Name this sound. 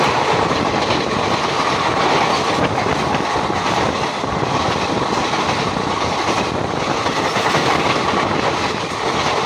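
passing train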